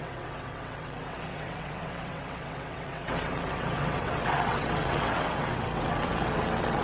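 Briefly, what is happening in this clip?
Walk-behind snowblower engine running steadily while the machine clears and throws snow.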